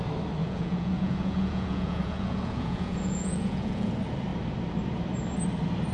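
Steady car cabin noise from inside a moving car: a low, even engine hum under road noise.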